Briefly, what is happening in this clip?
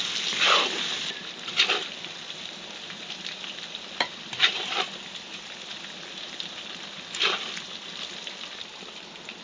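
Chunks of meat sizzling in hot oil in a deep cast-iron pot, with a wooden spatula scraping and stirring in sharp strokes.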